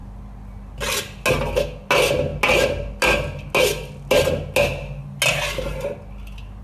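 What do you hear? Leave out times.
Metal wok spatula scraping and knocking against a wok as fried rice is scooped out, in runs of several quick strokes with short pauses between runs.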